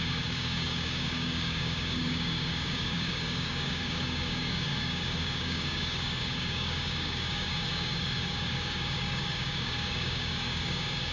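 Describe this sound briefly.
SportCruiser light aircraft's piston engine and propeller running at a steady, unchanging drone in flight, heard from on board.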